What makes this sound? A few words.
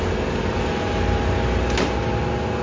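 machine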